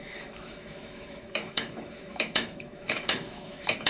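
Metal spoon stirring hot stock in a granite-coated pot, knocking and scraping against the pot about seven times from about one and a half seconds in, over a faint steady hiss of the simmering liquid.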